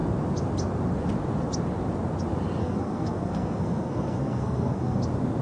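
Steady low rumble of outdoor background noise, with a few faint, short, high chirps scattered through it.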